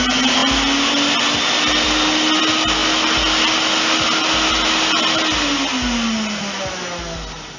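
Sirena water-filtration vacuum cleaner's motor running as a blower, air rushing out through the blower tip on the wand from the exhaust port. Its whine rises in pitch at the start, holds steady, then winds down and fades over the last couple of seconds.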